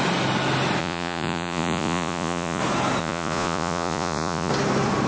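Engine of a red tracked big-roll sod-laying machine running steadily as it lays a roll of natural grass sod, a steady low hum under an even mechanical noise.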